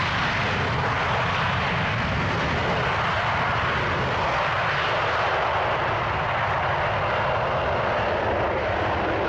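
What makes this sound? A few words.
jet engine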